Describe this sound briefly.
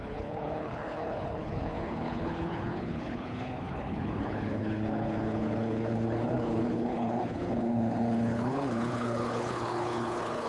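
Off-road race buggies' engines running hard, their pitch rising and falling as they accelerate and lift off around the circuit, with several engines overlapping.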